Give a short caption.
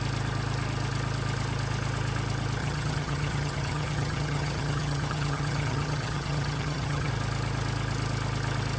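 Kubota tractor's diesel engine idling steadily, with no change in speed.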